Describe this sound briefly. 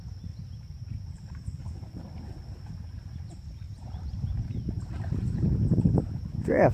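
Outdoor creek ambience.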